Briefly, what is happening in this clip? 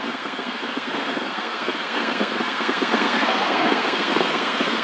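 Steady engine and airflow noise in the cabin of a Cirrus SR20 in a descent, growing steadily louder as airspeed builds.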